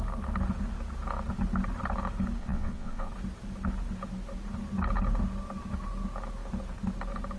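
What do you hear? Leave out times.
Kite aerial photography camera rig swinging on the kite line.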